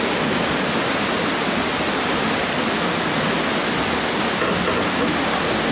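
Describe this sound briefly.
Mountain stream flowing over rocks, a steady rush of water.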